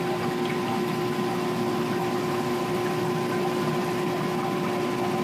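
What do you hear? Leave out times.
Biocube 29 nano reef aquarium running: a faint, steady trickle of circulating water with a low, even hum from its equipment.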